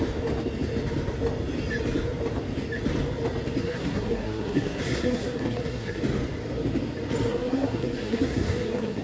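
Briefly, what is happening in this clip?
Double-stack intermodal well cars of a freight train rolling past at speed, wheels clacking over the rail joints, with a steady tone from the wheels running underneath.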